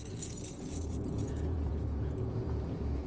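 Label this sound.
vehicle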